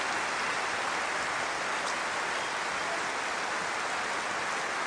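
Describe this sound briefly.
Large concert audience applauding steadily.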